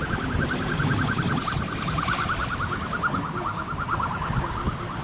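A siren with a rapid fluttering pulse, its pitch sinking slowly and then rising again near the end, over low wind rumble on the microphone.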